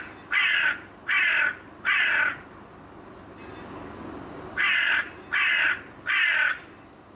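A crow cawing: harsh caws, a quick run of four, then after a pause of about two seconds another three, with a faint hiss between the calls.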